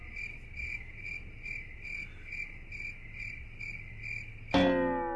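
Steady, high, insect-like chirping, pulsing about twice a second. Near the end it is cut off by a sudden loud hit, followed by several tones that slide downward as they fade.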